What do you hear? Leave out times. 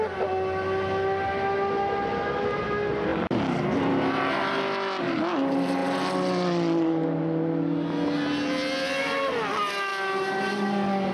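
Matra 670's 3-litre V12 racing engine at high revs, climbing in pitch under acceleration and falling back several times at gear changes and as it lifts through corners.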